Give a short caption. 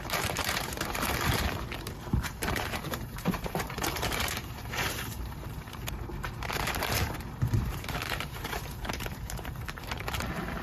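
Stovetop cooking of instant noodles in a pot: scattered clicks and rustling.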